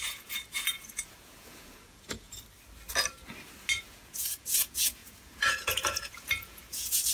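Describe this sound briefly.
Metal clutch parts clinking and knocking against a glass bowl of paraffin as they are handled and washed.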